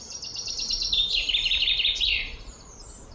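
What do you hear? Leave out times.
A bird singing outdoors.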